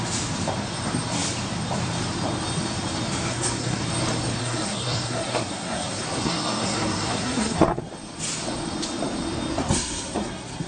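Steady mechanical hum with a thin high whine, the ambient noise of aircraft and ground equipment heard inside an airport jet bridge, with irregular clicks of footsteps and luggage as passengers walk through it. A sharp knock about eight seconds in, after which the noise briefly drops.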